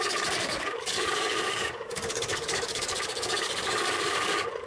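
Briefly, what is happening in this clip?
Wood lathe spinning a large wooden cylinder while a hand-held turning tool cuts into it: a continuous rasping scrape over a steady whine.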